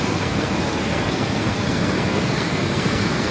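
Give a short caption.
Small waterfall feeding a pond.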